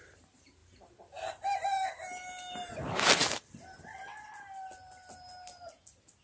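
A rooster crowing twice, each crow ending in a long held note, with a short loud rustle between the two crows.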